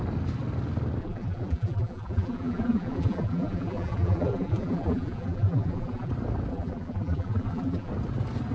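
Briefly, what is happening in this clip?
Wind buffeting the microphone in gusts, a heavy low rumble that swells and fades, while a herd of beef cattle is driven across pasture. One or two cows moo with a falling call.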